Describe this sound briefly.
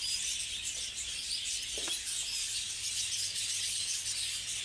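Dense, continuous chattering and chirping of many budgerigars, a flock of high, short calls with a low steady hum underneath.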